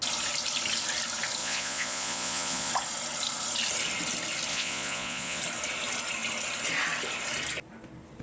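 Bathroom sink tap running hard, water splashing into the basin while a face is rinsed by hand after a sheet mask; the tap is shut off abruptly about seven and a half seconds in.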